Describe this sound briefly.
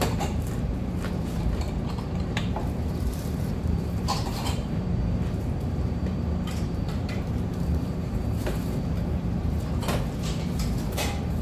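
Scattered crackles and crunches of fried chicken being chewed and handled with plastic-gloved hands.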